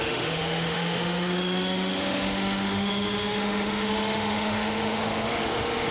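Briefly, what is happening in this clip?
MGA's four-cylinder engine at racing speed, heard from inside its cockpit. The pitch climbs slowly and drops back several times with gear changes and lifts.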